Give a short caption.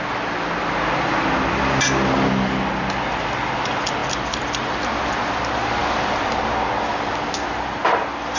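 A metal spoon stirring marinated chicken wings in a stainless-steel bowl: wet squelching, with scattered sharp clicks of spoon on bowl.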